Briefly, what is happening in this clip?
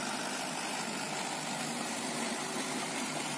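Mahindra Arjun 555 DI tractor's four-cylinder diesel engine running steadily as the tractor works through deep mud.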